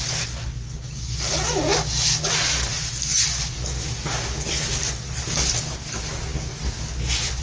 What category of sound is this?
Sound effects > Human sounds and actions